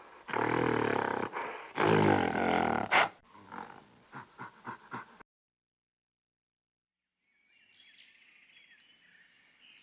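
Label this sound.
animal roar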